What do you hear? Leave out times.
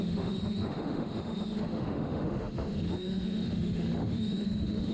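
Small camera drone's electric motors and propellers whining steadily from on board, the pitch stepping up and down slightly as it manoeuvres, with wind rushing over the microphone.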